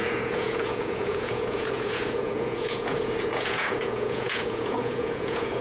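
Scattered rustles and light clicks of things being handled on a desk, probably papers, with one sharper click just before four and a half seconds in, over a steady hum in a small room.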